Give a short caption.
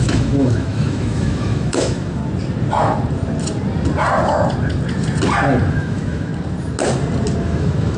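Burpee workout on a mat: scattered sharp slaps and knocks from hands and feet landing.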